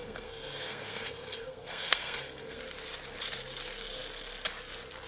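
Boots crunching in snow at a slow climbing pace, with a few sharp clicks of trekking poles, over a steady low hum.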